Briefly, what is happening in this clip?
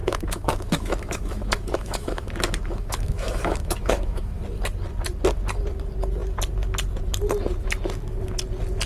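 Close-miked eating sounds: chewing, lip smacking and clicks of the mouth on fried fish, rice and a raw red king chilli eaten by hand, steady throughout over a low hum.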